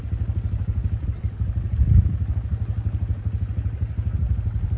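ATV engine running at low revs, a steady, evenly pulsing low note, with one brief louder swell about two seconds in.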